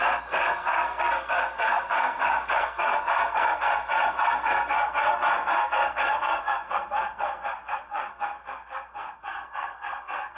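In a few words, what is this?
steam locomotive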